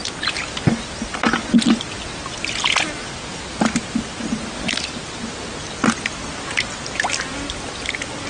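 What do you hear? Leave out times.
Hands splashing and squelching in shallow muddy water while groping for fish: irregular small splashes and wet slaps.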